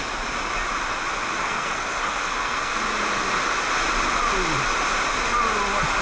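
Rushing, churning water of a water-park river ride's rapids: a steady hiss that grows slightly louder.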